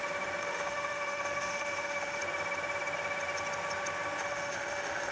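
Radial drill press boring through 1-inch 1045 steel plate, the twist drill cutting under milky cutting fluid. It runs as a steady machine drone with a held high whine and faint quick ticking.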